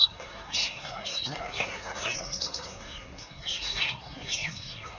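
Small birds chirping, many short high calls overlapping one another, over a low background hum.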